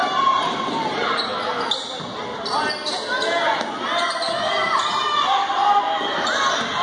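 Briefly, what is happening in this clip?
Basketball game in a gym: the ball bouncing on the hardwood court amid continual calls and shouts from players and spectators, all echoing in the hall.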